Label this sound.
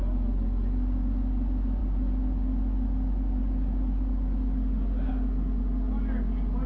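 diesel engine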